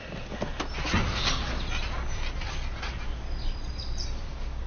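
Outdoor ambience: a steady low rumble of wind on the microphone, with a few sharp knocks and rustles, and a bird chirping briefly about three and a half seconds in.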